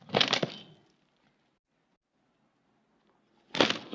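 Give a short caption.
Two Aseel roosters sparring.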